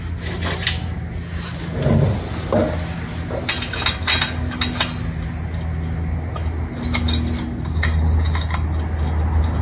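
Scattered metallic clicks and clinks as the clutch pieces of a Polaris RZR Pro XP 4's belt-drive (CVT) clutch are handled and fitted back together, the sharpest click about two and a half seconds in.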